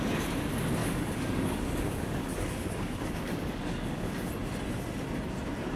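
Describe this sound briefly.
Loaded freight train of steel hopper cars rolling past at steady speed: a continuous rumble and clatter of steel wheels on the rails, with clicking as the trucks pass over the track.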